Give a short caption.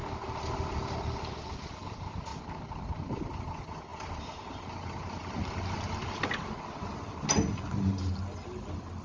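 Tipper dump truck's engine running steadily while its raised bed empties the last of the sand.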